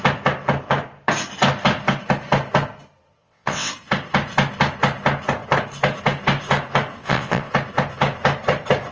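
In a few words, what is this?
knife chopping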